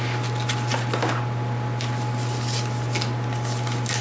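A few soft paper rustles and light clicks as envelopes of unflavored gelatin are taken out of their small cardboard box, over a steady low hum.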